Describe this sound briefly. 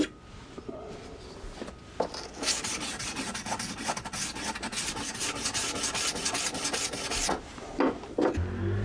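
A small hand-held polishing block rubbed quickly back and forth along a wet single-bevel sashimi knife blade to take off the burr left by sharpening.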